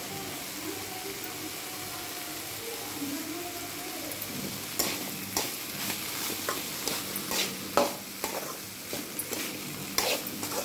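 Diced beetroot sizzling in a metal kadai. From about halfway in, a metal spatula scrapes and clacks against the pan in irregular strokes as grated coconut is stirred through.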